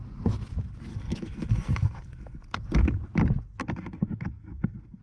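Hands forcing a blower-motor wiring harness loose from its plastic push clip under a car's dashboard: irregular plastic knocks, clicks and rustling, several of them sharp.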